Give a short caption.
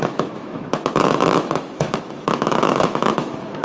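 Aerial fireworks bursting.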